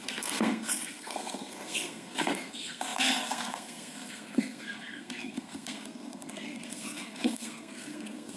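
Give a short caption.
Painted canvas being cut and ripped off its frame.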